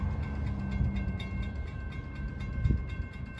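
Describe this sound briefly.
Railroad grade-crossing warning bell ringing in rapid, even strokes: the crossing has activated for an approaching train.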